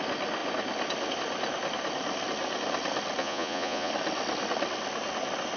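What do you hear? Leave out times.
Crawler bulldozer's diesel engine running steadily as it pushes fill along an embankment.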